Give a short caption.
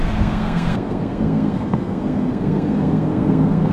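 Mercedes-AMG EQS 53 electric sedan driving.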